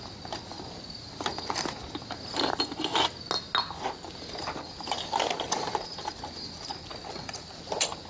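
Metal parts of a garage door torsion spring assembly clicking and clinking as they are handled and fitted together by hand, the winding unit being clipped onto the torsion tube. Scattered sharp clicks, several close together near the end.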